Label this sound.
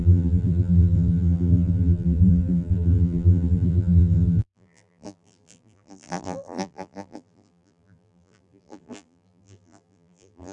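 duck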